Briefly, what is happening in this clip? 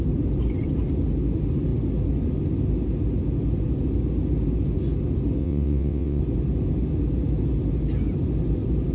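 Steady, loud low rumble of an airliner's jet engines and airflow heard from inside the passenger cabin, climbing after takeoff.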